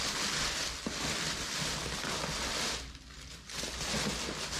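Plastic packaging and bags rustling and crinkling as items are handled, with a short lull about three seconds in.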